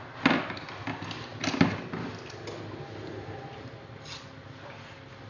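Hand tools knocking and clinking as they are handled: a few light knocks in the first two seconds, then quieter handling noise.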